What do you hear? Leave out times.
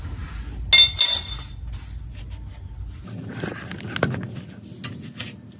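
Metal hand tools clinking and clattering as a socket wrench is handled and fitted onto a trailer's axle U-bolt nuts, with a few louder sharp metal clanks scattered through.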